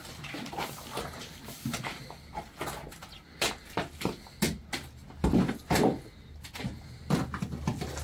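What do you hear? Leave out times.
Steel trowel and hand float scraping and clinking against a basin of mud plaster and smoothing it onto a wall, in scattered short scrapes and taps.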